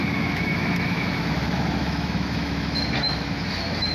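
Sany crawler excavator's diesel engine running as the machine travels on its steel tracks, a steady low drone with track clatter. A sharp clank sounds near the end.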